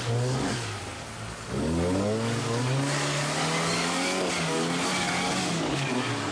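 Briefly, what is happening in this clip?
Off-road 4x4 SUV engines revving hard under load in deep mud, their pitch rising and falling again and again as the throttle is worked.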